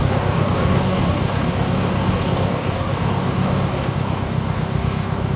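International Harvester 300 utility tractor engine idling steadily, with an even, rapid firing beat.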